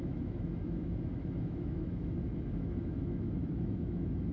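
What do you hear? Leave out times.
Steady cabin noise inside a jet airliner on descent: a constant rumble of engines and airflow.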